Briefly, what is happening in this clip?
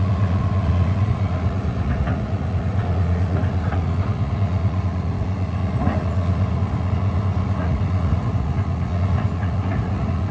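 New Holland E245 excavator's diesel engine running steadily as it works, with scattered light clatter of demolition rubble tipped into a truck.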